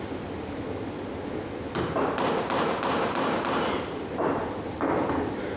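Hammer striking a wooden board on a workbench: six quick, sharp blows about a third of a second apart, then two duller knocks.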